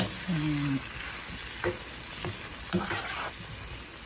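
Pork cubes and tomatoes sizzling in a frying pan as they are stirred, with a steady hiss and a utensil knocking against the pan three times.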